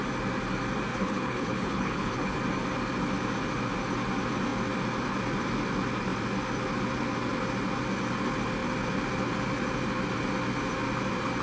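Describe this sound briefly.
Steady mechanical hum of a running motor with a few faint held tones.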